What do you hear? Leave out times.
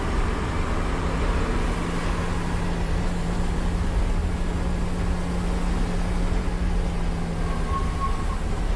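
Bus engine and road noise heard from inside the driver's cab while the bus drives along: a steady low hum over constant rumble.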